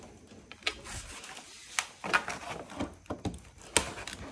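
Hard plastic clicks and knocks, about seven sharp ones, as a honeycomb fog light grill is handled and pushed into its opening in a plastic car bumper.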